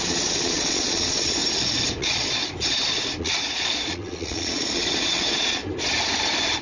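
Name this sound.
wood lathe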